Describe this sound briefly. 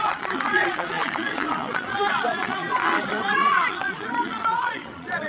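Several footballers' voices shouting and chattering over one another as they celebrate a goal on the pitch.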